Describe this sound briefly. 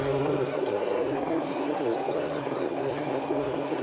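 A 20 kg-per-batch onion-frying machine running steadily while frying onions.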